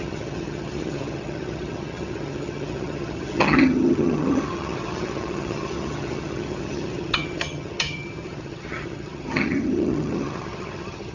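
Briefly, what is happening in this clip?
Metal clinks and knocks from setting up a large four-jaw lathe chuck: the chuck key working the jaws and steel tapping on steel as the workpiece is clamped, over a steady machine hum.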